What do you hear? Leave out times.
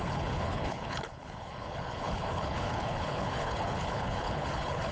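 Wind rushing over a bicycle-mounted camera's microphone, mixed with tyre hiss on a wet road, as the bike rides at speed. The noise is steady and loud, with a few brief dips.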